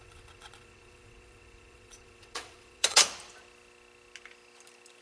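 Soldering iron set down after soldering a joint: a light click about two and a half seconds in, then a louder sharp clatter a moment later that rings briefly.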